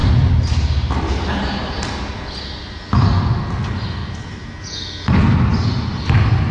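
Basketball bouncing on a bare concrete floor: four separate bounces at uneven intervals, each with a long echo off the hard walls of a large empty hall.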